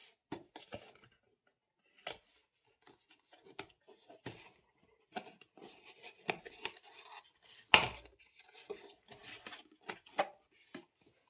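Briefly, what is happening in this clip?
Paperboard packaging handled by hands: card flaps folded back and an inner box slid out, giving irregular taps, scrapes and rustles of card with short quiet gaps.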